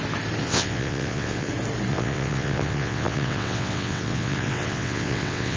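Cars running along a slushy street, with a steady low engine hum over the noise of traffic. A sharp click comes about half a second in, followed by a few fainter clicks.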